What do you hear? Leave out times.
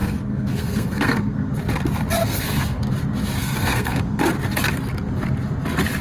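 Blister-packed Hot Wheels cards being flipped through and pulled from a cardboard display rack: a string of irregular plastic clicks and scrapes.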